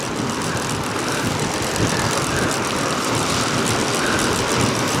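Wind blowing hard across the microphone: a steady, loud rushing that slowly builds.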